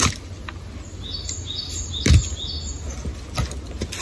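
Near-quiet woodland with faint bird chirping, broken by a few sharp knocks of wood being handled; the loudest knock comes about two seconds in.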